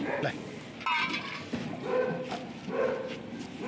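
Kittens mewing: a sharp, loud high cry just after a second in, then short cries repeating about every two thirds of a second.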